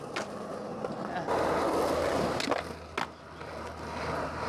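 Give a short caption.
Skateboard wheels rolling on smooth concrete, with several sharp clacks of the board hitting the ground.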